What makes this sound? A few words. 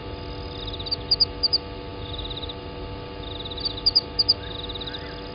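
animal chorus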